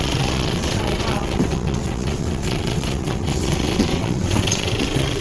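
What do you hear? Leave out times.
Steady low engine and road rumble inside a Scania N230UD double-decker bus on the move, heard from the upper deck, with its five-cylinder diesel running along at an even pace.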